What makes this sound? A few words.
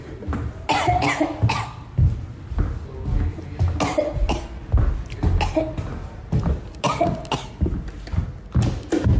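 cough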